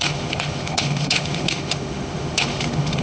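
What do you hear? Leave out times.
A small child stepping and stomping in a shallow mud puddle.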